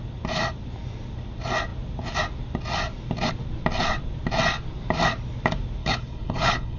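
Japanese Iwasaki curved half-round file pulled across a carved hard-maple guitar top in short rasping strokes, about two a second, cleaning up the marks left by the plane.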